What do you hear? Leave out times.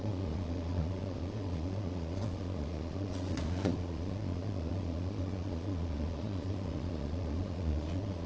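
A steady low hum, with a few light clicks and knocks scattered through it from a stainless-steel beer can chicken holder and its tray being handled.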